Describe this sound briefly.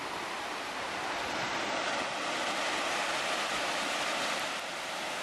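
Pacific Ocean surf breaking over a rocky shore.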